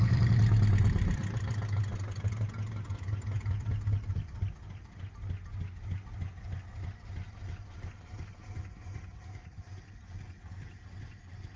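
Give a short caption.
1967 Dodge Charger's 383 big-block V8 running loud and steady on its first start after sitting for years.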